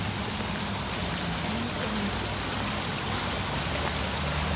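Fountain water splashing into a stone pond basin: a steady rushing hiss.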